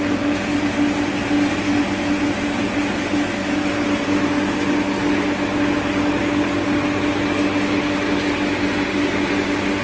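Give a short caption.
Steady machine hum: a constant low drone over a faint hiss, unchanging throughout.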